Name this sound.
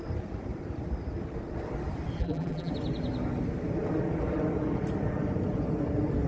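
traffic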